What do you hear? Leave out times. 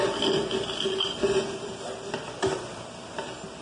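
Butter being scraped off a ceramic plate into a plastic blender jar with a small spoon: a few scattered clinks and taps of the spoon on the plate and jar rim.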